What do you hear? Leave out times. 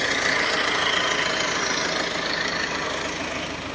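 Tractor diesel engine running steadily at idle, gradually getting quieter.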